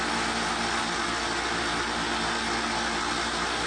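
Harbor Freight 1x30 belt sander running steadily with a 240-grit belt, a steel broadhead held against the belt to grind its back side.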